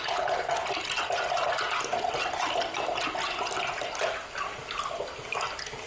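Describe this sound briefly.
Liquid pottery glaze being stirred with a stick in a small bucket.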